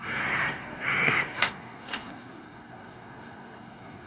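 Crows cawing from a flock circling overhead: two harsh caws in the first second and a half, then a couple of short fainter calls.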